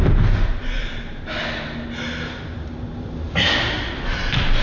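A man breathing hard and gasping for breath, winded after an intense interval of exercise. The loudest gasp comes right at the start, with more heavy breaths about three and a half and four and a half seconds in.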